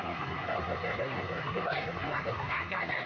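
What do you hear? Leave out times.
Kubota combine harvester's engine running steadily, a constant hum, with several people's voices talking and calling out over it.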